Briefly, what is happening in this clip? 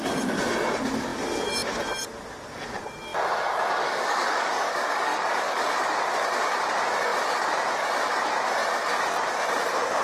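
Passenger trains passing level crossings at speed: loud rushing and wheel clatter over the rail joints, one pass after another.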